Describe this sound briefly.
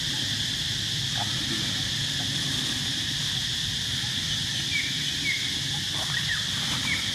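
Steady high insect chorus droning evenly.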